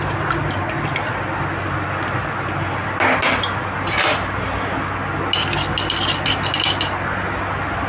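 Small metal mesh strainer knocking against a metal pot and utensils: three sharp knocks about halfway through, then a quick run of lighter metallic taps.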